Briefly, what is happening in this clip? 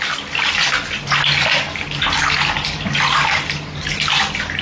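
Soapy water splashing and sloshing in a plastic basin as hands scoop and pour it over a baby monkey being bathed. The splashing comes in several bouts with short quieter lulls between.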